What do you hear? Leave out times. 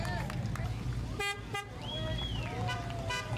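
Parade street noise: a steady low vehicle engine rumble with scattered voices from onlookers.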